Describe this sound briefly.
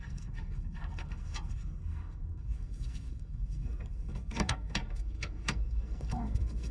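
Hand tools clicking and tapping on metal as the 13 mm caliper-to-carrier bolts of a rear brake caliper are undone, in scattered quick clicks, with a steady low rumble underneath.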